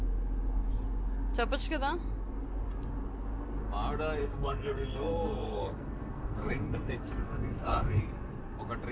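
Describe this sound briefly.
Steady low rumble of a car's cabin noise while driving, road and engine sound heard from inside the car, under a man's voice talking in short stretches.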